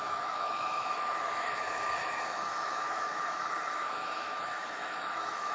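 Hand-held hair dryer running steadily, blowing air onto a leather bike saddle: an even rush of air with a thin steady whine on top.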